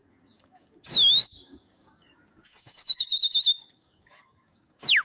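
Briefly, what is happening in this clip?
A pigeon keeper whistling loudly to his flock in flight.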